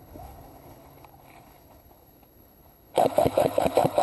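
Airsoft rifle fired in a rapid burst: about three seconds in, a dozen sharp shots, roughly eight a second, for about a second and a half.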